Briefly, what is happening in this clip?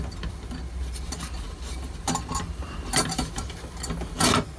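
Scattered metallic clicks, clinks and knocks as a stainless steel windscreen/pot stand is handled and fitted around a PT-2 gasoline pressure stove.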